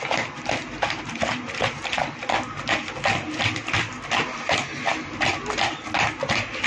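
Raw rohu fish pieces being tossed by hand in a plastic bowl to coat them with salt and turmeric: the pieces knock and slap against each other and the bowl's sides in quick, irregular clicks, about three a second.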